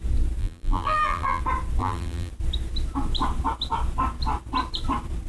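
Chickens clucking and squawking in a run of short, repeated calls. The hens are agitated, and it sounds as if a hawk has just taken one of their chicks.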